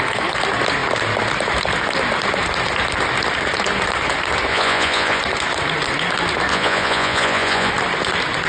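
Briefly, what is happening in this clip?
Theatre audience applauding: dense, steady hand-clapping with no letup.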